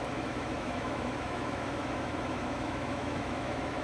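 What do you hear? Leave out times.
Steady machine hum and hiss from a running appliance.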